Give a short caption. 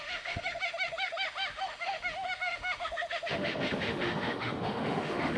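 A flock of birds chattering, many quick repeated calls overlapping.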